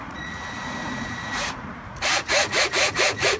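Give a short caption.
Cordless drill driving screws into marine plywood: the motor whines in short runs, starting and stopping as the screws grind into the wood.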